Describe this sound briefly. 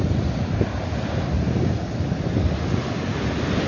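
Ocean surf breaking and washing up the sand, with wind buffeting the microphone.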